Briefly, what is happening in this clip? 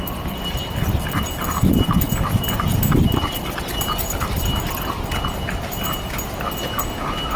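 French bulldog walking on a leash over tiled pavement: small rapid clicks of its claws on the tiles.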